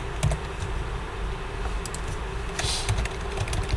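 Typing on a computer keyboard: irregular key clicks, with a sharper click right at the start, over a low steady hum.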